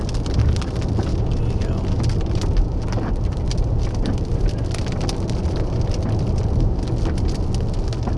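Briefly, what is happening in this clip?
Rain pelting the windshield and body of a vehicle, heard from inside the cabin as many scattered sharp drop hits over a heavy low rumble of storm wind and the vehicle.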